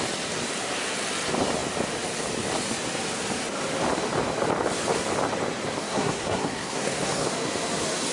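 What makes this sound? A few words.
water spray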